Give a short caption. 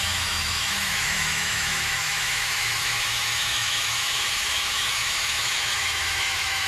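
Handheld corded rotary tool running steadily with a small bit grinding into jackfruit-root wood.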